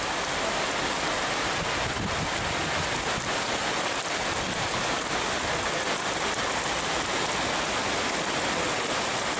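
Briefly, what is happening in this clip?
Heavy downpour.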